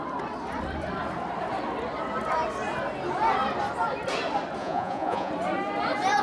Appel pour la cantine, collège de Saint-Estève, Pyrénées-Orientales, France - Appel pour la cantine
Preneur de son : Etienne